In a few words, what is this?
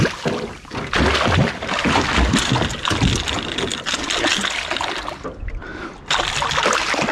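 water splash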